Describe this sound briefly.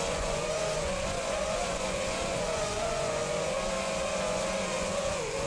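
Electric motors and propellers of a ducted FPV quadcopter whining in flight, heard from on board. Several close tones waver up and down together as the motors trim their speed, over a steady rushing noise.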